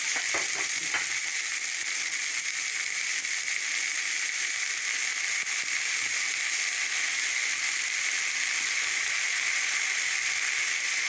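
Freshly added chopped spinach sizzling steadily in hot oil in a kadai, with a few light scrapes of a wooden spatula near the start.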